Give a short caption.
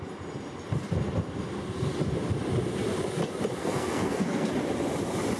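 Train noise throughout.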